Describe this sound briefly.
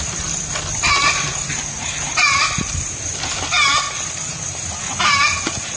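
Chicken clucking.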